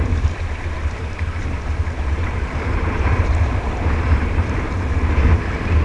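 Fast, choppy river water rushing past an inflatable kayak's bow, under a heavy low rumble of wind buffeting the kayak-mounted action camera's microphone.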